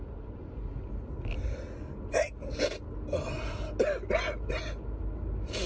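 A man with a heavy head cold coughing, a quick run of about seven short coughs, the last one a moment apart from the rest. A steady low rumble runs underneath.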